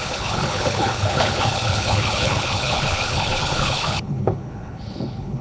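Bathroom faucet running into a sink basin with a steady hiss, which stops abruptly about four seconds in; a faint click follows.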